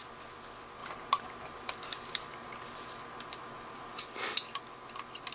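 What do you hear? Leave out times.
Screwdriver driving the small screws that hold the choke plate to the choke shaft in a Rochester B one-barrel carburetor's air horn.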